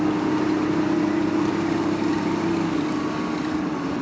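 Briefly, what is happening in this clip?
Wheeled excavator's diesel engine running steadily under hydraulic load, its pitch shifting slightly as the arm moves.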